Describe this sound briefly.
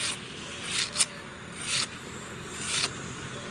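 Red onion being sliced by pushing it against a fixed upright blade set in a wooden block.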